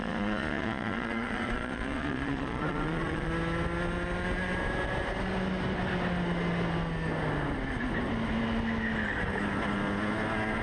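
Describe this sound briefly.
Racing kart's Rotax Max 125cc two-stroke engine at race pace, heard onboard.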